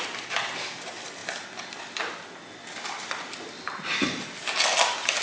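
Paper rustling and crinkling in irregular bursts as a small paper-wrapped, taped package is pulled open by hand.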